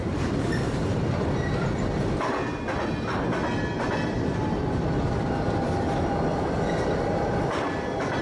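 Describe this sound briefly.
Freight train of covered hopper cars rolling across a steel girder railroad bridge.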